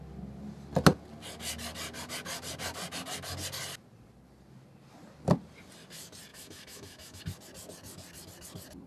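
Metal vise jaw plate rubbed back and forth on sandpaper to flatten it, in quick even strokes about eight a second: a louder run for two or three seconds, then a fainter run. Three sharp knocks, the loudest right at the start, one just before the first run and one between the runs.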